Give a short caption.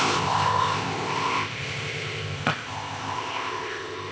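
Historic rally cars, among them a Porsche 911 and a BMW E30 M3, passing one after another at full throttle. The engines rev up and drop back again and again through gear changes and braking, with short lulls between cars.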